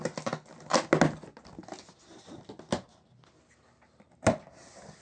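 A cardboard box being opened: its top flaps are cut and pulled up, giving a few sharp cardboard knocks and scrapes with some rustling. The loudest knock comes near the end.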